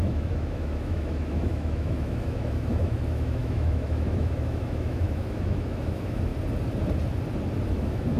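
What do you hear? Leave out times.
KiHa 47 diesel railcar running between stations: a steady, loud low drone and rumble of its diesel engine and wheels on the rails.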